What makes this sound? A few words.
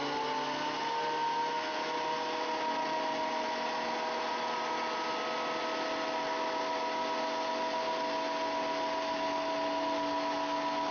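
thickness planer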